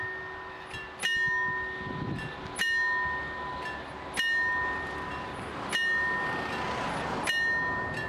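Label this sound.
level crossing bell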